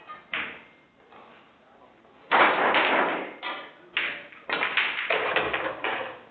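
A pool shot: the cue striking the cue ball and balls clicking together, a cluster of short sharp knocks a little past the middle, with voices in the hall. Before it comes a louder scuffing noise lasting about a second.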